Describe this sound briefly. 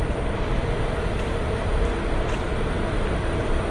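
Steady low rumble of distant city traffic at night, with no single passing vehicle standing out.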